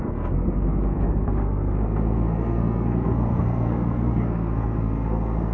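JCB 3DX backhoe loader's diesel engine working under load: a steady engine drone that grows louder and firmer about two seconds in and then holds, with a few light clanks in the first second.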